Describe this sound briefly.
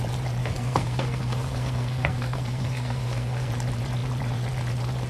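A spicy chicken and vegetable braise sizzling in a frying pan.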